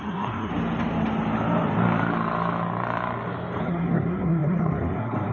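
A motor running steadily with a low, droning hum, amid street noise.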